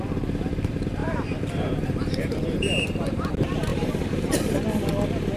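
Scattered spectator voices at an outdoor volleyball match over a steady low mechanical hum, with a brief high whistle-like tone about halfway through and a short sharp burst of noise near the end.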